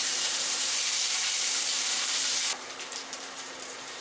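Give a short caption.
Oil sizzling in a frying pan with sliced red onion.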